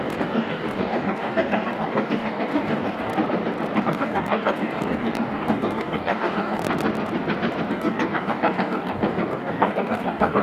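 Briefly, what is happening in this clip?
Ex-Great Western steam locomotive working a passenger train, its exhaust beats coming as steady, rapid chuffing.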